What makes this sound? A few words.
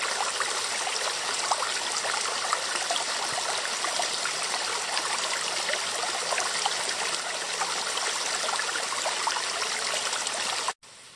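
stream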